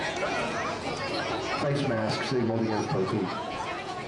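Spectators chattering, several voices talking over one another, with a nearer, louder voice from about two seconds in.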